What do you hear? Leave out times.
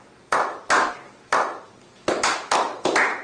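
Hand claps from a small group of men.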